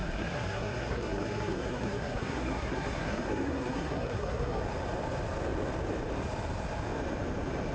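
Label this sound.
motorcycle engine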